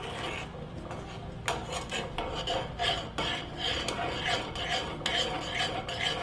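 A metal spoon stirring thickening farina porridge in a saucepan, with repeated irregular scraping and clinking of the spoon against the pot.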